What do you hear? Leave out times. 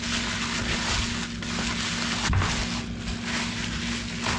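Plastic bubble-wrap bag rustling and crinkling as a motor controller and its bundled wires are worked out of it.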